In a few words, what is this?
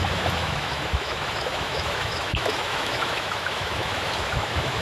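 river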